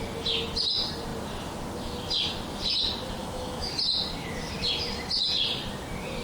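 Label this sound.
spatula scraping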